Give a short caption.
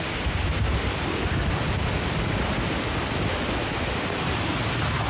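Steady rushing of a mountain stream: an even, unbroken hiss of flowing water.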